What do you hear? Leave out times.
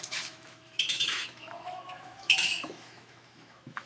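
Objects being handled and knocked together: scattered light clicks.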